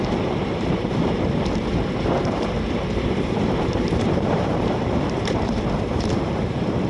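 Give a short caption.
Wind rushing over the microphone of a camera on a road bike descending at about 30 mph, a loud steady roar.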